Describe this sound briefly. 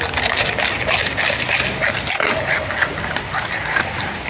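A dog picking dry kibble up off a concrete floor and crunching it: scattered small clicks and crunches, with a few louder ones spread through.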